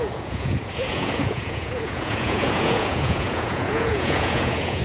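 Beach surf washing steadily, with wind buffeting the microphone.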